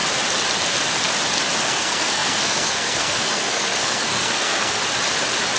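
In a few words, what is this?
rain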